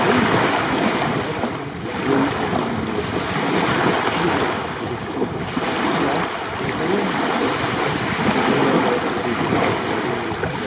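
Small waves breaking and washing up on a sandy beach, the rush of surf swelling and easing every two to three seconds.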